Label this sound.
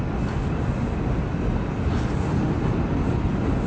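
subway train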